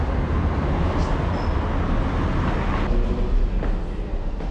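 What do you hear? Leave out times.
Steady low rumble of background noise with a few faint short clicks.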